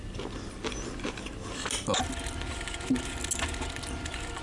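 A metal spoon clinking and tapping against a plate as food is scooped, a few short, light clicks over a quiet background.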